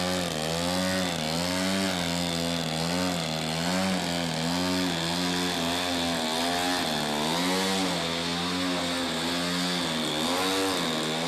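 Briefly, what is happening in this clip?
Petrol engine and propeller of a giant RC aerobatic plane holding a hover, its pitch rising and falling over and over as the throttle is worked to keep the plane hanging on the prop.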